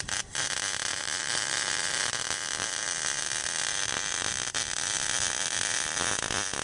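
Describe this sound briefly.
MIG welding arc crackling steadily as a flange is welded onto an exhaust pipe.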